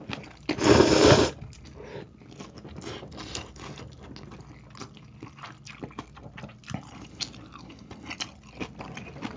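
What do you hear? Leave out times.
Close-miked eating of instant ramyeon noodles and kimchi: continual wet chewing and crunching.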